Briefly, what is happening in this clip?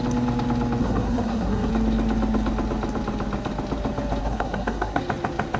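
Toy Miele Softtronic washing machine's small electric motor running down, its pitch falling slowly and steadily.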